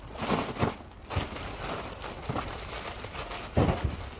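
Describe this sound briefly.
Clear plastic wrapping crinkling and rustling as it is handled around a suitcase, with a few light knocks.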